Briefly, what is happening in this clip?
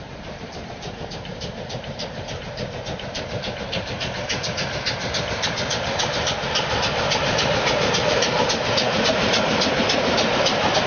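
Steam locomotive hauling a train of vintage passenger coaches passes by. A rapid beat builds as the engine approaches.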